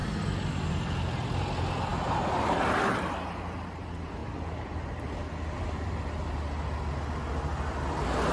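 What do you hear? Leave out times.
Farm tractors, New Hollands among them, driving past one after another on a wet road: a steady diesel engine rumble.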